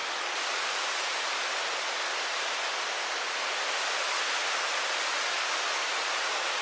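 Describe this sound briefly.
Steady rush of flowing and falling mountain river water: an even, unbroken hiss.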